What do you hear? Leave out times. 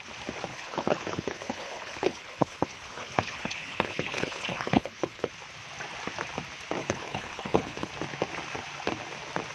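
Steady rain falling, with many close raindrops striking sharply and irregularly over an even wash of rain noise.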